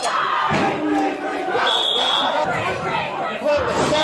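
Several people shouting at once in a crowd, with a building alarm sounding a high-pitched tone in pulses, one pulse about halfway through.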